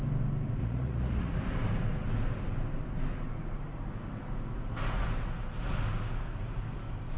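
A steady low mechanical drone with a constant hum, under a noisy hiss. Two louder rustling swells come about five and six seconds in.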